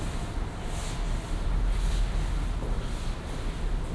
Limburg an der Lahn, ICE station - entrance hall ambience
ICE station Limburg, entrance hall ambience. this is a quite strange station, no shops, bars, cafes etc., just a quickly built hall, very uncomfortable, mainly for commuters. some high speed trains from Cologne to Frankfurt stop here, connecting the country side with the centers.
(Sony PCM D50, OKMII)
Limburg, Germany